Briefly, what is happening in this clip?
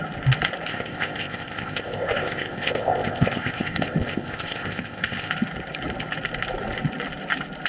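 Underwater ambience in a kelp forest: a steady hiss with a dense, continuous crackle of tiny clicks, and a few brief low buzzes.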